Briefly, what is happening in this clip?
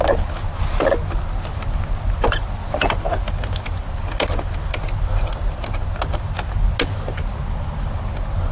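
Scattered sharp clicks and knocks, a handful of them spread out with pauses between, as an RC plane's wing is worked onto the fuselage and snapped home with its metal wing clips.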